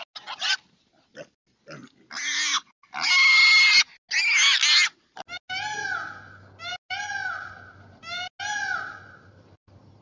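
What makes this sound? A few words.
peafowl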